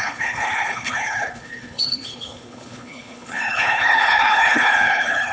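A rooster crowing twice: a shorter crow at the start and a longer, louder one from a little past halfway that drops in pitch at its end.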